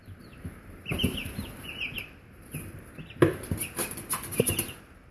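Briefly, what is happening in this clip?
Almost three-week-old Buff Orpington chicks peeping in short, high chirps again and again.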